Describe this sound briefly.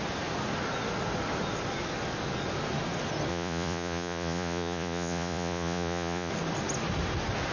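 Outdoor field ambience.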